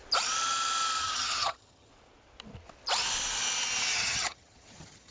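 Power drill boring into a rhododendron stem to make holes for herbicide injection, in two runs of about a second and a half each. Each run climbs in pitch as the motor spins up and drops away as it stops.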